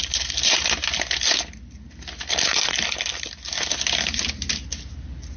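Foil wrapper of a Pokémon Sword and Shield booster pack crinkling and tearing as it is pulled open, in bursts. A short pause comes about one and a half seconds in, then more crinkling, and lighter rustles fade out about four and a half seconds in as the cards come free.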